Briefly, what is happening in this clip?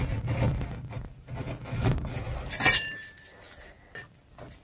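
Metal spatula scraping across a frozen stainless-steel ice-cream plate, pushing under a sheet of frozen ice cream to roll it up, in a run of rough, uneven scraping strokes.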